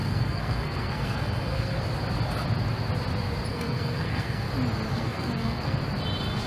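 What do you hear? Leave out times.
Insects droning steadily in the forest canopy, a continuous high-pitched buzz over a low background rumble.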